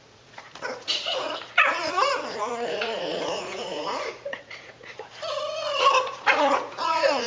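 A small dog whining in long, wavering cries, starting about a second in, as she begs for food.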